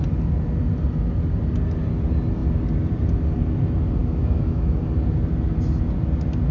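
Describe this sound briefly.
Cabin noise of an Airbus A320 climbing after takeoff: a steady, loud low rumble from the turbofan engines and airflow.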